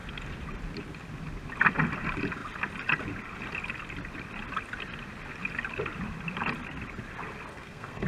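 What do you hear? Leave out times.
Racing canoe paddling: paddle blades splashing into the river and pulling through the water at an easy, irregular pace, over the steady wash of water along the hull. Sharp knocks stand out now and then.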